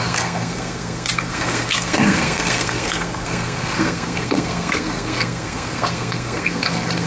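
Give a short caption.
Close-miked chewing and biting of a person eating pizza: wet mouth smacks and small crunchy clicks scattered through, over a faint steady low hum.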